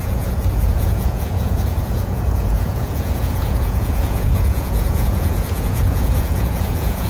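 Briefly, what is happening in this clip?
Fine-tip ink pen scratching continuous small circles onto watercolor paper, over a steady low rumble.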